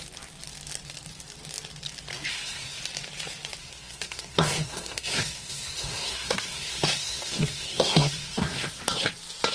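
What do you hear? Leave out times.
Rice frying in a steel wok with a steady sizzle, while a metal spatula stirs and scrapes through it, clinking against the pan many times.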